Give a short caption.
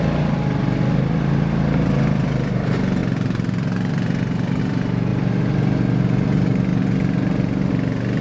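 Small garden tractor engine running steadily.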